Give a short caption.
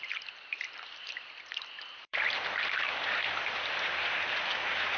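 Trail camera audio at a creek. First a faint steady high hum with small ticks and splashes as a raccoon steps over the wet creek bed.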